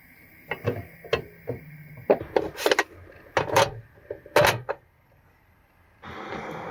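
A run of sharp metal knocks and clicks as a sandwich toaster is loaded with bread, clamped shut and set on a gas hob, then a rolling scrape of about two seconds, fading away, as the van's sliding side door is opened.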